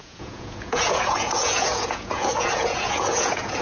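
A spoon stirring a thick mixture of melted grated soap, herbal infusion and powders in a pot, scraping against the sides. The stirring starts with a click about half a second in and goes on steadily.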